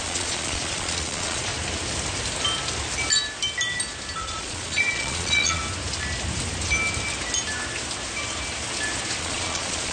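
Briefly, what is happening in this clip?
Heavy rain pouring down steadily.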